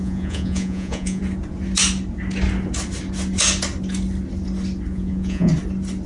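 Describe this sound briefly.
Small clicks and taps.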